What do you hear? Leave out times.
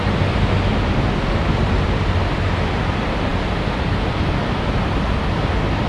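Heavy summer rain falling steadily, a dense even hiss with no letup.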